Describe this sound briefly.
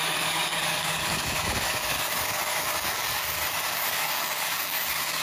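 Power grinder grinding the edge of a steel Bowie knife blank, throwing sparks.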